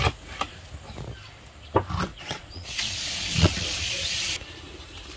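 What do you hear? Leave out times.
Kitchen knife slicing a bell pepper on a plastic cutting board: irregular knocks of the blade against the board.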